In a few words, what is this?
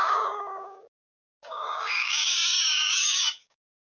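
cat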